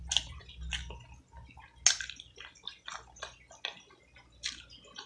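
Close-up wet chewing and lip smacking of a mouthful of sauce-covered fried chicken and boiled egg: an irregular string of short, wet smacks and clicks, several a second.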